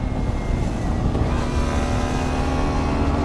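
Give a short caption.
KTM Duke 125's single-cylinder four-stroke engine running through a LeoVince aftermarket exhaust with the dB killer removed, under way on the road, its note rising steadily as the bike accelerates. Wind rumble on the microphone lies underneath.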